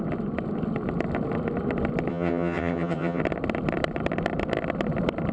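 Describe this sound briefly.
Steady rush of wind on the camera's microphone, mixed with the hum of a knobby mountain-bike tyre rolling on asphalt.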